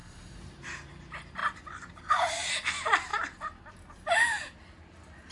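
A person's non-speech vocal sounds, breathy with sliding pitch: a run of them from about two seconds in, then one more short one about a second later.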